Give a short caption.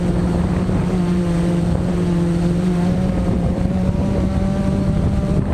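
Multirotor drone's electric motors and propellers buzzing in flight: a steady hum whose pitch steps up and down as the throttle changes.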